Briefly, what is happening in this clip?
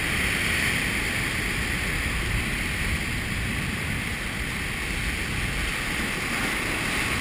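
Sea surf breaking and washing over coastal rocks, a steady churning rush, with wind on the microphone.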